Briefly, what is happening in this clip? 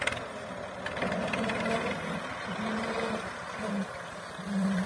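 Tractor engine running and driving a front-mounted wheat reaper cutting standing wheat, with a dense mechanical clatter.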